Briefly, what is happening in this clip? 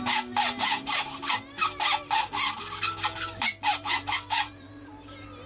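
Engine valve being hand-lapped into its seat with lapping paste.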